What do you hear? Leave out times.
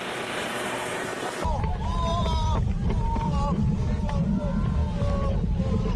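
Heavy wind buffeting the microphone and rushing water as an inflatable tube is towed fast across a lake, with riders yelling short cries over and over.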